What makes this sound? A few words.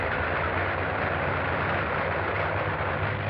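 aircraft engine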